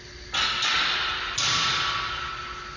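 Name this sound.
room hum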